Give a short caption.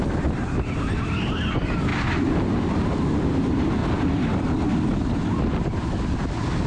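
Steady wind rush over the microphone mixed with the low rumble of the Griffon's Bolliger & Mabillard dive-coaster train running along its steel track at speed.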